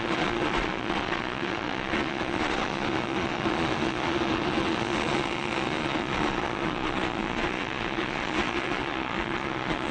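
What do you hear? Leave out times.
Boeing 747-8's four GEnx turbofan engines running at low taxi thrust as the jet rolls slowly past: a steady, even jet noise with a constant low drone held throughout.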